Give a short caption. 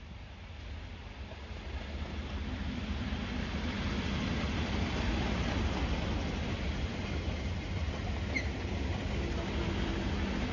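British Rail Class 37 diesel locomotives, with English Electric V12 engines, passing close with a freight train.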